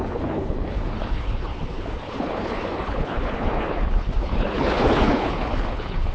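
Small waves breaking and washing onto a shingle beach, swelling twice, near the start and about five seconds in, with wind rumbling on the microphone.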